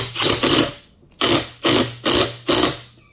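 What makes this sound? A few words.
impact driver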